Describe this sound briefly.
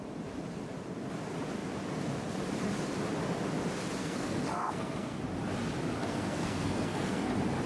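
Water in a bubbling whirlpool tub splashing and churning hard as people kick and throw it about, a steady loud rush.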